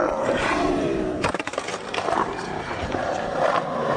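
Skateboard wheels rolling on concrete, with one sharp, loud clack about one and a half seconds in and lighter knocks of the board later on.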